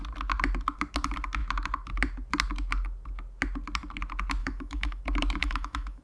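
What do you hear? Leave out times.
Fast, continuous typing on a GMMK TKL mechanical keyboard with Gateron Yellow linear switches lubed with Tribosys 3204, PBT doubleshot keycaps and clipped, lubed Cherry stabilizers, at about 60 words a minute.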